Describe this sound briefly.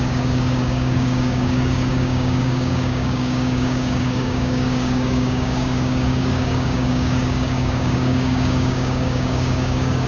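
Motorboat running at speed: water rushing and spraying along the hull with wind noise.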